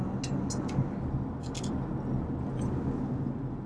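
Steady engine and road noise inside a moving car's cabin, with a few faint light clicks in the first three seconds.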